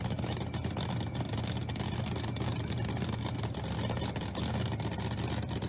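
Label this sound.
race car engine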